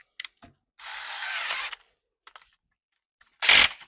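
DeWalt 20V cordless drill with a counterbore bit: a few small clicks as the bit is handled, then the drill runs for about a second. Near the end comes one loud short knock.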